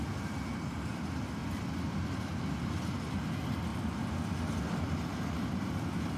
Elbweg, Rathen, Deutschland - night ambience with cricket and train
Kurort Rathen, river Elbe, night ambience at the railroad crossing. Something's squeaking, a cricket tunes in, a very long freight train is passing by at low speed and can be heard very long, echoing in the Elbe valley. After 5 minutes, the next train is arriving already.
(Sony PCM D50)